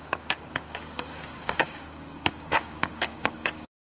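Football being juggled: about a dozen irregular sharp taps of the ball against the feet and legs, over a steady low hum. The sound cuts out suddenly near the end.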